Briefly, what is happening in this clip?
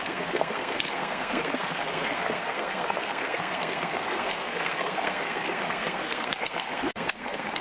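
Stream flowing over rocks: a steady rush of water.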